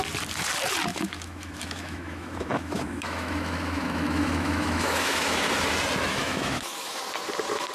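Rustling and handling noise over a steady low hum while the fuse of a large firework shell is being lit, with a few sharp clicks. About four and a half seconds in comes a loud hiss of roughly two seconds, which cuts off suddenly.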